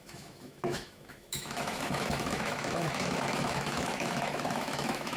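A Tupperware Speedy Chef 2 hand-cranked mixer turned quickly, its gears and whisks whirring and rattling evenly as it whips cream with mascarpone to firm it up. It starts about one and a half seconds in, just after a light knock.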